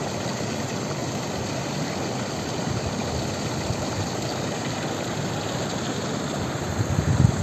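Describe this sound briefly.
Steady rush of running water from a stream and a small spout pouring into a thermal pool.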